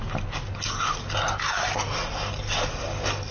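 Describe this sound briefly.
A woman biting and chewing a bun-shaped block of ice, close to the microphone: irregular sharp cracks and crunches as it breaks between her teeth, with a faint steady low hum underneath.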